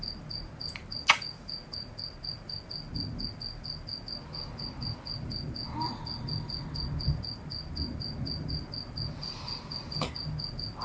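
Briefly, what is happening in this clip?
A cricket chirping steadily in high, rapid, even pulses.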